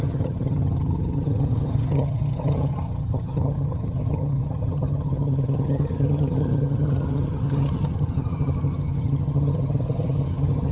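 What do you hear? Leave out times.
Honda CB500F's parallel-twin engine running at low revs as the motorcycle is ridden slowly, heard from the rider's seat, its note wavering a little with the throttle.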